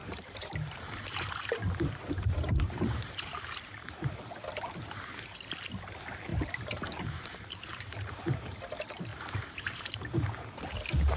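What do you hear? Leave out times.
Kayak being paddled with a wooden Greenland paddle.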